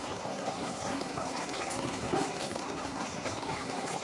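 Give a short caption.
Okra stew in palm oil simmering and bubbling in a pot, a steady liquid sound broken by a few sharp knocks.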